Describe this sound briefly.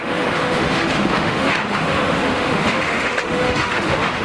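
JCB crawler excavator working: its diesel engine runs steadily with a wavering hydraulic whine, and the load on it shifts a couple of times as the boom and bucket move. The bucket scrapes through rocky soil with scattered knocks of stones.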